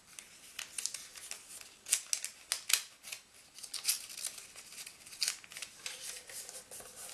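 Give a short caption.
Sheet of origami paper being folded and creased by hand on a tabletop: irregular crisp rustles and crinkles, with small taps as fingers press the folds flat.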